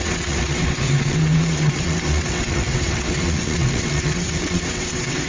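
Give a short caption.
Arc welding in progress.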